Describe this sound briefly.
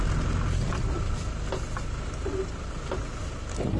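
Land Rover Defender's engine running as it drives through snow, a low drone that swells and eases several times with the throttle, with scattered knocks and rattles from the vehicle.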